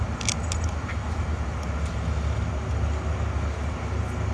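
A steady low rumble, with a few light clicks about half a second to a second in as a new bolt is handled and fitted into the pump.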